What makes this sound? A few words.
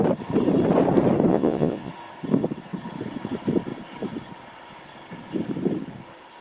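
freight train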